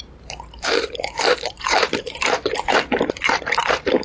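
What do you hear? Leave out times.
Close-miked eating: a person chewing and slurping thick black bean noodles, with wet mouth sounds and crunching bites.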